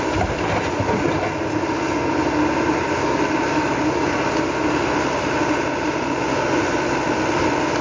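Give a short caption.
Caterpillar 420E backhoe loader's diesel engine running steadily under load while the backhoe arm digs.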